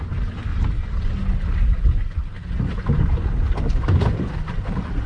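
Wind buffeting the microphone on an open boat, a steady low rumble with a hiss of wind and water above it, broken by a few sharp knocks about two and a half and three and a half seconds in.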